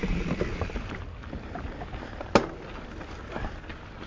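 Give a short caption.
Mountain bike riding down a dirt singletrack.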